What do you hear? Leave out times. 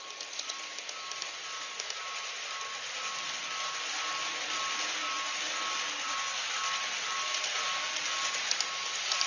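KATO N-scale model electric trains running on track: a steady rattle of wheels over rail joints and points.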